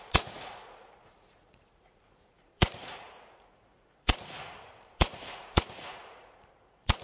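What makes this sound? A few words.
pistol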